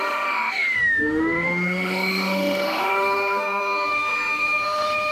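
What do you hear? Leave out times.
Small two-stroke brush cutter engine, a 26cc Mitsubishi TU26, running at high revs with a steady high whine.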